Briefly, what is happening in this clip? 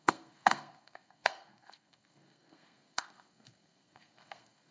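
Plastic casing halves of a URC MX900 remote control being snapped together.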